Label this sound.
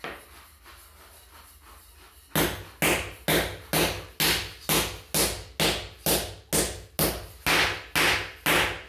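hammer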